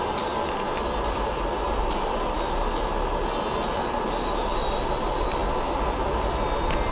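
Double-decker bus running, heard from inside on the top deck: a steady low engine rumble and road noise with scattered light rattles and clicks, growing louder over the last few seconds.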